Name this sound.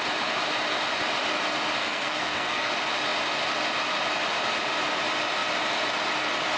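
room tone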